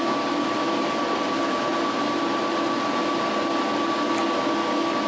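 Steady machine hum with a constant high-pitched whine from a powered-up CNC milling setup standing idle, its cutter not yet cutting.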